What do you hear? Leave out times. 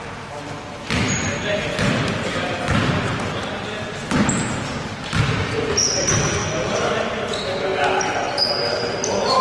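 Basketball game sounds in a gym: the ball bouncing on the wooden court, short high squeaks and players' voices calling out, all echoing in the large hall.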